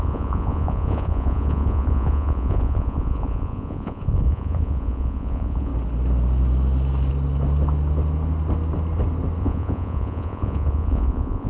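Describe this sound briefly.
Engine, tyre and wind noise heard from inside an open-top convertible driving at low speed. The engine pitch rises several times as the car accelerates through the gears and falls back between.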